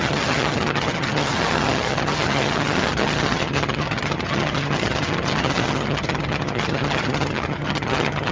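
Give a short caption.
Steady wind buffeting the microphone on a small open boat under way, with the rush of water along the hull.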